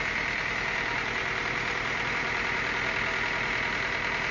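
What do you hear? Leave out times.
Band sawmill running steadily.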